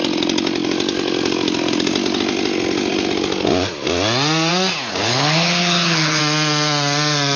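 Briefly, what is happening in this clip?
Stihl chainsaw running at full throttle in three long runs, its pitch sagging slightly under load while cutting through lake ice, with the revs falling away briefly between runs.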